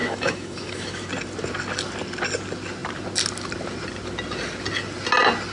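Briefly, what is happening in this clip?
Eating by hand from a ceramic plate.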